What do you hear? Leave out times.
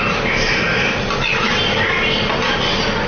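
A metal utensil stirring chicken curry in a metal pan, scraping and clinking against the pan many times, over a steady sizzle of the liquid cooking in the pan.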